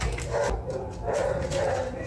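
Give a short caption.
A table knife scraping and rubbing around the inside wall of an aluminium cake pan against its parchment-paper lining, with a few light clicks where the blade touches the metal.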